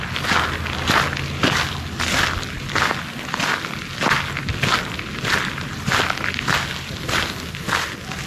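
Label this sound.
footsteps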